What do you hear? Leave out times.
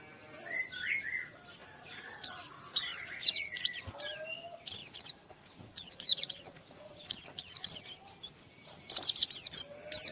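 White-eye (pleci) twittering.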